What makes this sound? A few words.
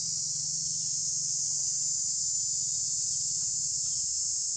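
insects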